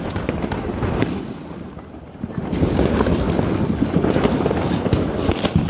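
Fireworks going off at street level: a dense crackle of many overlapping bangs, with a few sharper single cracks. It dips briefly about one and a half seconds in, then grows louder again.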